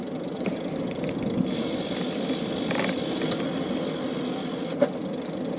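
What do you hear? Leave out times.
Steady city street traffic noise heard from a moving bicycle.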